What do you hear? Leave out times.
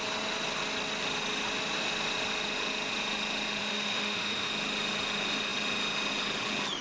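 Electric food processor motor after a couple of clicks.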